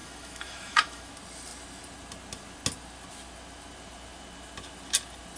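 A handful of sharp little clicks and taps a second or two apart: small metal lock pins and a thin pick tool knocking against a pin-tumbler lock core and a plastic pinning tray as the core is emptied.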